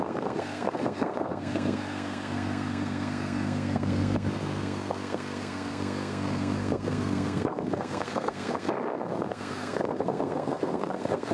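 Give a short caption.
Honda CBR600F's inline-four engine idling steadily through an aftermarket Leo Vince exhaust.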